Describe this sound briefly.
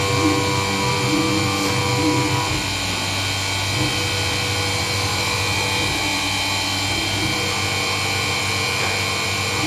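Benchtop milling machine cutting aluminium with a small end mill, its spindle driven by a three-phase motor through a toothed belt: a steady whine made of several held tones over cutting noise.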